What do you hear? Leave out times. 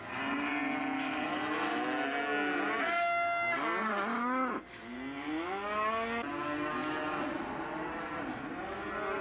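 Several cattle mooing over one another in a continuous chorus of overlapping calls, some high-pitched.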